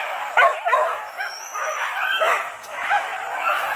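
Pack of boar-hunting dogs yelping and barking together, many short calls at different pitches overlapping without a break: the dogs giving tongue as they chase a wild boar.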